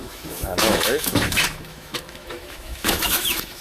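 Tires being handled into a cargo van: a few sudden thumps and scrapes against the van's body, the first pair about a second in and another about three seconds in, with a man's voice speaking briefly.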